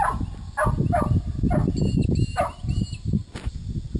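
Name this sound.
dog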